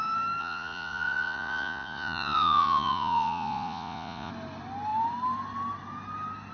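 Police car siren in a slow wail over a low steady rumble. It rises for a couple of seconds, falls for about as long, then rises again before cutting off suddenly near the end.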